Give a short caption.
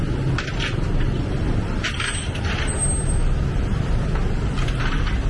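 Steady low rumble of street noise, with several short light clicks or clinks scattered through it.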